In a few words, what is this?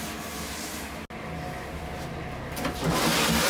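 dog crate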